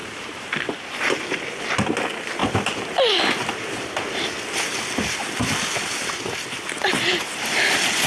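A limp body being dragged by the legs across fallen leaves: uneven rustling and scraping strokes, with a few strained grunts from the person pulling, the loudest about two and a half seconds in.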